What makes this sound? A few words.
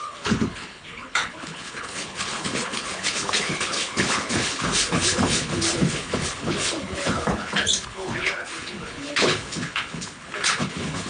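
voices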